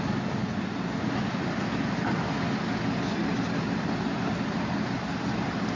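Diesel engine of a crane recovery truck running steadily, a low, even rumble.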